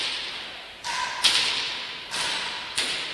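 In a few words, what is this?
ball impacts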